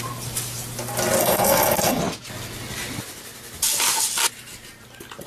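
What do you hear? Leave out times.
Kitchen prep handling sounds with a glass mixing bowl.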